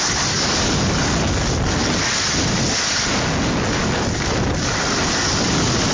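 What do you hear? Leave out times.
Wind rushing over the microphone with the steady scrape of skis sliding fast over packed snow on a downhill run, a loud continuous rush that dips briefly a couple of times.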